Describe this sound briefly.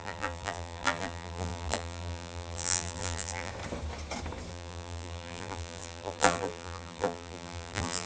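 Hand-tool work on the plasma cutter's air pressure switch fitting: scattered metal clicks and clinks.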